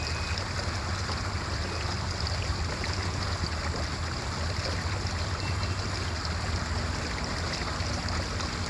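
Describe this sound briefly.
Water flowing in an irrigation channel, a steady rush and gurgle that does not change.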